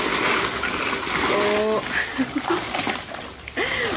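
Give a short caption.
Thin plastic shopping bag crinkling and rustling as it is lifted and its contents are tipped out, between short, drawn-out exclamations in a child's voice.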